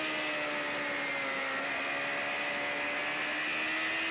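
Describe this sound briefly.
Racing sportbike engine running hard at high revs, its pitch sliding down and back up slowly with the throttle, over a steady hiss.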